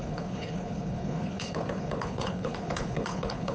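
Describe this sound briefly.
Turkey meatballs browning in hot fat: irregular crackling and popping over a steady low hum.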